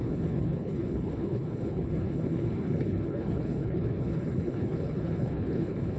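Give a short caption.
Cabin noise of a jet airliner in flight, heard from a window seat beside the engine: a steady, even rush of turbofan engine and airflow noise, low-pitched and unchanging throughout.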